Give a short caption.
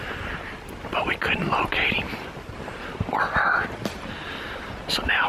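A man whispering in short phrases with pauses between them.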